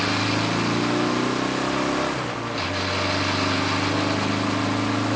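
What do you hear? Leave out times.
Cabin sound of a BMW 330d race car's turbodiesel engine pulling hard through the gears at racing speed: the engine note rises and drops back at each gear change, over steady wind and road noise.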